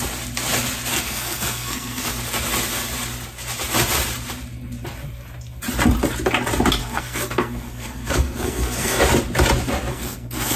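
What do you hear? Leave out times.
Clear bubble-wrap plastic crinkling and rustling as a small pink fan is handled and unwrapped.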